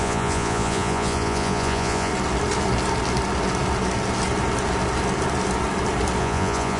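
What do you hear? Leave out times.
Steady machine hum under the faint crackle and sizzle of fish fillets cooking on foil.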